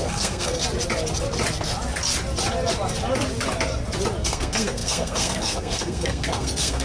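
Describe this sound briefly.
Knife scraping scales off a large black pomfret on a wooden chopping block: many quick, short scraping strokes, with voices chattering in the background.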